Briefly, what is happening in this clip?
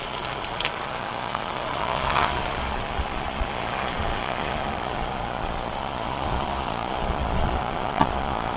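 Tyre and road noise from a 2016 Audi Q7 3.0 TDI's front wheel as it drives, picked up right beside the wheel.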